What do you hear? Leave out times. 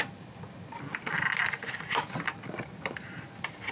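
Irregular clicks, taps and short rustles of small hard plastic objects being handled.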